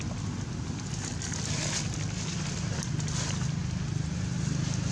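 A steady low hum runs throughout, growing slightly louder toward the end, with scattered crackles and brief rustles of dry leaves about one and a half seconds in and again near the end.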